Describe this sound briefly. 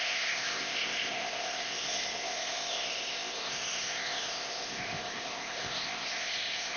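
Steam hissing steadily from a standing 4-8-2 steam locomotive.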